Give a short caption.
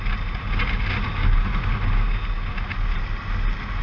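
Suzuki V-Strom 650's V-twin engine running at a steady cruising speed, mixed with wind rush and road noise on the bike-mounted camera's microphone.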